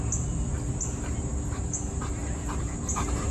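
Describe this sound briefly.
Cane Corso panting quickly.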